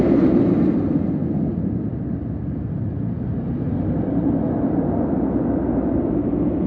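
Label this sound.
rumble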